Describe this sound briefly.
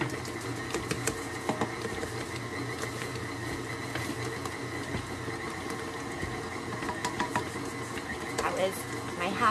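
KitchenAid tilt-head stand mixer running steadily on speed 2, its dough hook kneading stiff pizza dough: an even motor hum and whine, with a few light knocks now and then.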